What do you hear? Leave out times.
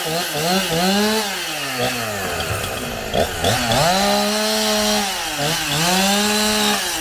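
Two-stroke chainsaw cutting wooden planks into firewood, its engine revving up and falling back again and again, with steadier running between the revs.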